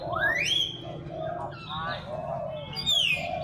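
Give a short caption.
Animal calls.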